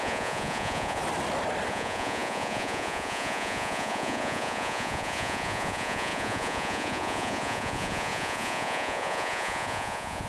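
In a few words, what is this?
train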